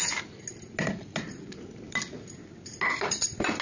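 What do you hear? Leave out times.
A stainless-steel mixer-grinder jar being handled.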